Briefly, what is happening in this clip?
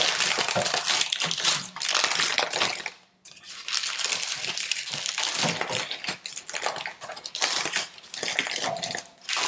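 Parchment paper crinkling in short spells with brief pauses, as it is gripped and lifted to pull a baked loaf out of its pan.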